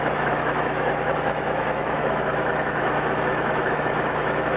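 Semi truck's diesel engine idling steadily with an even low hum.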